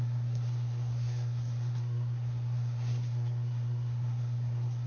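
A steady low hum at a single pitch, with faint soft rustles of hair being handled.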